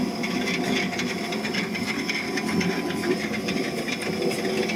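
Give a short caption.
Potter's wheel running steadily while wet clay is rubbed and shaped by hand on it, giving a continuous running noise with faint steady tones.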